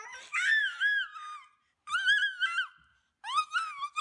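Baby squealing and laughing in three high-pitched bursts, the first the longest.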